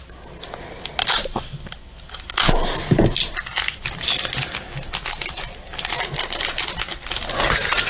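A trading card pack wrapper being torn open by hand: faint handling, a sharp rip about two and a half seconds in, then crinkling of the wrapper and a few small clicks.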